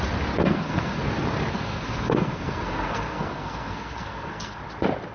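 Fireworks going off: three sharp bangs, about half a second in, about two seconds in and near the end, over a steady outdoor hiss.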